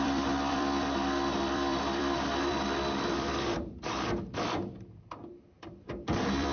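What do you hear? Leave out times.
Cordless electric ratchet (Milwaukee M12 Fuel 3/8-inch) motor whining steadily as it drives a lag bolt into a wooden truck bed.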